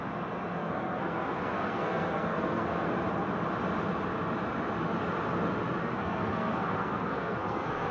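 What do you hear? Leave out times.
Boeing 747-400's jet engines idling steadily: a constant rushing hum with steady tones running through it.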